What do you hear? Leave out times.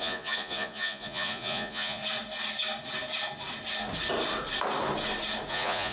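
Hand hacksaw cutting through a rusty iron axe head held in a vise, in steady rapid back-and-forth strokes of metal rasping on metal.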